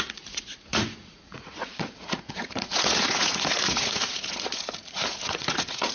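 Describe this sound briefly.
Soft clicks and shuffling of trading cards being handled.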